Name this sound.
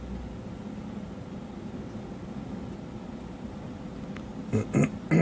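throat clearing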